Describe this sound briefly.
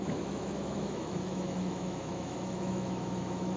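Small electric motor and plastic gearing of a battery-powered toy excavator running, a steady whining hum.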